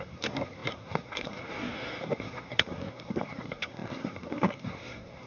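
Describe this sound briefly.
A man chewing a mouthful of roasted chicken and rice eaten by hand, with scattered soft clicks of wet mouth sounds.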